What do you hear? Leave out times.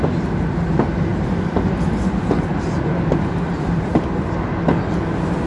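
Steady hum of city street traffic, with occasional faint clicks.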